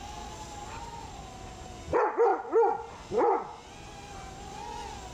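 A dog barks four times in quick succession about two seconds in, over the steady, slightly wavering whine of a quadcopter drone's propellers.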